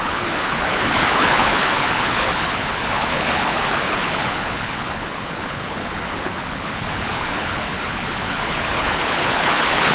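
Small ocean waves breaking and washing up a sandy beach, swelling twice: once about a second in and again near the end.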